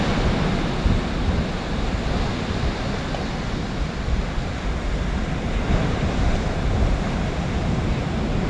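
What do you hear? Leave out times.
Ocean surf washing steadily onto the beach, with wind rumbling on the microphone.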